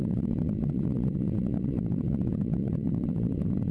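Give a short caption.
Steady, loud cabin noise of a Boeing 737-800 climbing after takeoff: its CFM56-7B turbofan engines at climb power and the rush of air along the fuselage, heard from a window seat over the wing.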